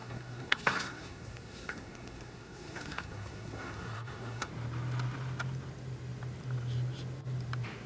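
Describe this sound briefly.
Close handling noise of beadwork: scattered small clicks and light rustling as fingers work a needle and thread through seed beads on a braided lanyard cord.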